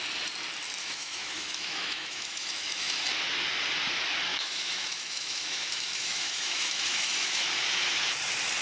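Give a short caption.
Electric arc welding: a steady crackling hiss, with a few abrupt shifts in level.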